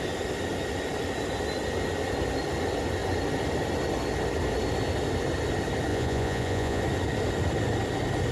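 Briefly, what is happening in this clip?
Twin turbofan engines of a Cessna Citation Bravo heard inside the cockpit: a steady jet hum with a high-pitched whine.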